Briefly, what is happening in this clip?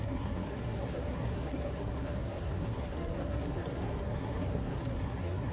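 Diesel locomotive engine running steadily, heard from inside the cab: an even low rumble with a steady whine over it.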